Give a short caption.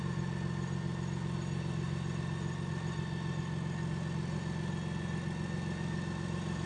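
Campagna T-Rex three-wheeler's engine idling steadily.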